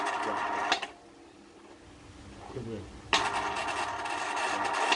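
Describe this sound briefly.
Japanese-domestic electric winch motor running with a steady whine, switched on and off from its pendant controller.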